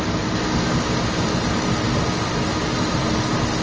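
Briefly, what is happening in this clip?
Master MH-80-OFR 80,000 BTU kerosene/diesel radiant heater running steadily: a constant rushing burner with a fan hum. It is firing with more flame than the owner would like, which he thinks may be because it is burning diesel rather than kerosene.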